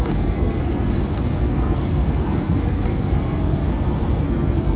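Steady in-flight cabin noise of an Airbus A320 heard beside its CFM56-5B engine: a low, even drone of engine and airflow noise.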